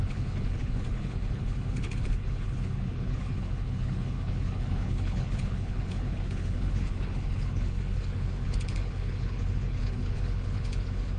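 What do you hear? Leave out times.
Ashok Leyland 1214 truck's diesel engine running steadily at highway cruise, heard inside the cab, with a few faint clicks.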